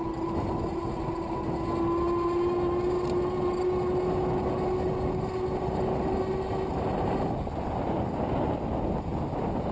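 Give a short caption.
Wind on the microphone and tyres rolling on a gravel trail while cycling.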